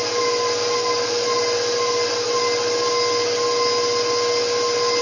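Bowl-lift stand mixer running steadily at medium speed, beating butter in its steel bowl: an even motor whine over a hum. This is the creaming stage, butter being whipped fluffy.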